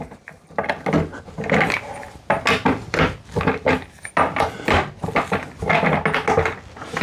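Plastic twin-wheel casters being pushed into the sockets of a plastic five-star office chair base: repeated hard plastic clicks, knocks and rattles as each caster stem pops into place.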